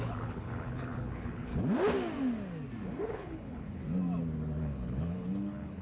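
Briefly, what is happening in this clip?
Supercar engines, including Ferrari V12s, running at low speed as the cars crawl past in a convoy.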